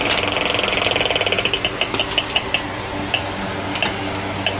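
Audio signal of a Gigahertz Solutions NFA1000 magnetic-field meter ticking rapidly, then thinning to a few sparse ticks about a second in: the field from the fan motor is dropping as a second layer of cobalt-alloy shielding sheet goes in. Handling clatter of the sheets near the start.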